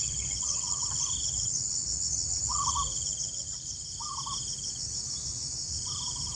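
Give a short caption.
Steady high-pitched insect chorus of crickets or cicadas.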